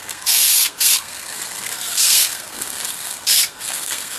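Dupli-Color primer sealer aerosol can hissing in four short spray bursts, the longest about half a second in. The short passes lay down a light dusting coat of primer.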